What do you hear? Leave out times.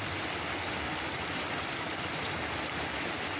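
Water gushing steadily into a concrete fish pond from its inlets, a constant rushing splash with no change in level.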